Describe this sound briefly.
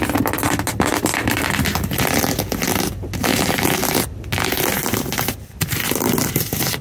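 Backs of fingernails scratching and tapping rapidly over an object, a dense crackly run of strokes broken by brief pauses.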